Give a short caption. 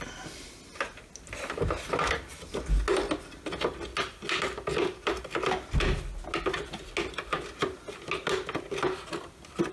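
Irregular sharp clicks, taps and rattles of the plastic housing parts of a Milwaukee M18CV hand vacuum being handled, fitted together and screwed up by hand with a small screwdriver.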